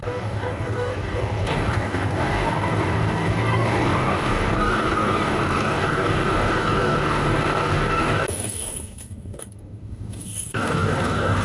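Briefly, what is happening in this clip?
Tractor engine driving a PTO-powered welding generator through its drive shaft as it spins up.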